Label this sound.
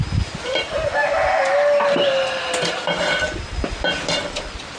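rooster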